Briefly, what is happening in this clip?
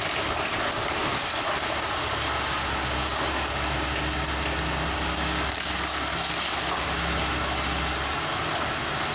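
Komatsu PC160LC hydraulic excavator running steadily while its demolition pole tears into a wood-frame house. Timber cracks and splinters and debris crashes down in bursts.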